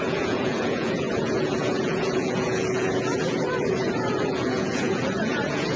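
Loud, steady din of a densely packed, jostling crowd, with a faint steady hum underneath.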